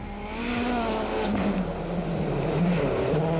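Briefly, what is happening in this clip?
Citroën C4 WRC rally car's turbocharged four-cylinder engine revving hard at speed on a gravel stage.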